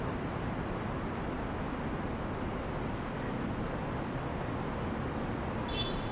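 Steady high-pitched insect drone over a constant low rumble of outdoor ambience, with one brief high chirp near the end.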